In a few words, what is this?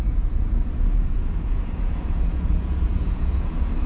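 car interior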